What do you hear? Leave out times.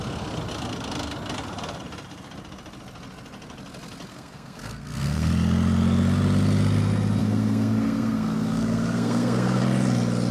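Leopard 2A7V tank's MTU V12 diesel running under load as the tank drives.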